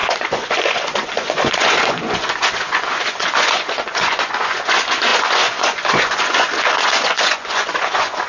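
Crinkling and rustling of a USPS mailing envelope and the wrapping inside it being pulled and torn open by hand, with irregular crackles throughout.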